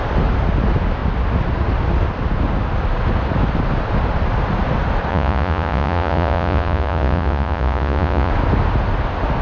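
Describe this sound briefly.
Motorcycle riding at highway speed: steady wind rushing over the microphone, mixed with engine and road noise.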